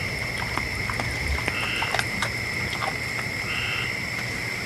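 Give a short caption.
Night-time outdoor animal chorus, likely frogs and insects: a steady high-pitched trill.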